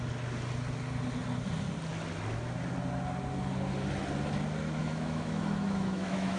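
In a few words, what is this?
outboard motor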